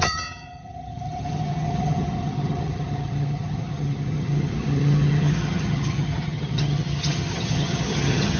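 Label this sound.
crossing bell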